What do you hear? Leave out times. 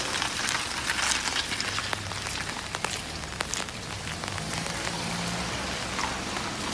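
Rain falling steadily, with scattered close drops ticking, over a low rumble.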